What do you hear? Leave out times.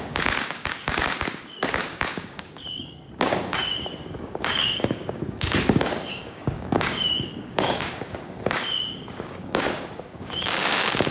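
Fireworks going off in quick, irregular succession: sharp bangs and cracks, many with a brief high note on top.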